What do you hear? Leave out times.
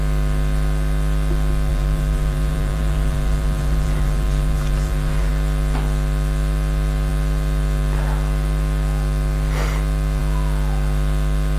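Steady electrical mains hum with a stack of overtones. A few faint clicks and scrapes of a marker and duster on a whiteboard come through it.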